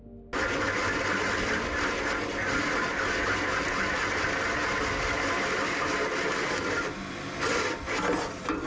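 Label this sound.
hole saw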